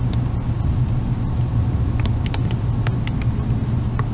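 Several light clicks from the keys of a TI-84 Plus graphing calculator being pressed, at irregular spacing, over a steady low hum.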